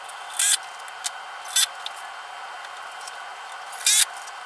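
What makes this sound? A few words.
metal pipe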